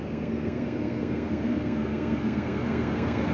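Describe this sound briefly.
Tractor engine running at road speed as it drives up and past, with tyre noise on tarmac.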